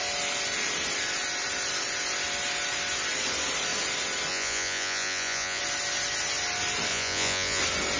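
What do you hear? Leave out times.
Pressure washer running steadily, a constant hiss of the water jet over the humming motor and pump, spraying the SUV's wheel arch and wheel.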